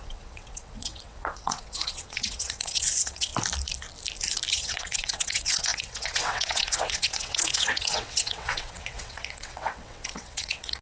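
White Pomeranian chewing dog-safe dakgalbi, chicken and vegetables in sauce, heard close up as a quick run of wet clicks, smacks and crunches. Near the end the chewing cuts off and a clarinet tune begins.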